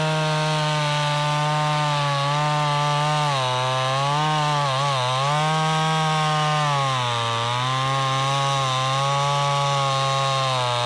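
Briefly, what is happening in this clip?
A 5200 (52cc-class) two-stroke gas chainsaw cutting through logs at full throttle, its engine pitch sagging and recovering as the chain bogs in the wood.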